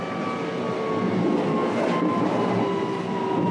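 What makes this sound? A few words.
electric train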